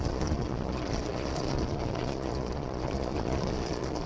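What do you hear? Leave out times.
1973 Suzuki RV75's small two-stroke single-cylinder engine running as the bike is ridden, its note shifting with the throttle, with stones crunching under the tyres on river gravel.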